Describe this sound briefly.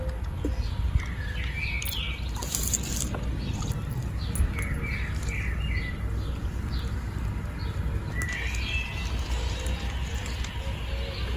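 Songbirds chirping and calling in short phrases over a steady low rumble.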